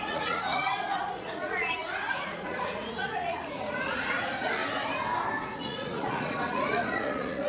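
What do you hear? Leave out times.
Many children's voices talking and calling out over one another, a steady hubbub of high voices.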